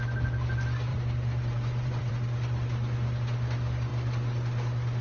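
Tattoo machine running with a steady low buzz.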